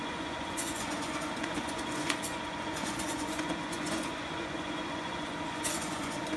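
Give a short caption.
Duplo 1060 paper collator with a folded-sheet feeder running: a steady motor hum with several held tones, over which comes an irregular rustling clatter of sheets being pulled through the feeder.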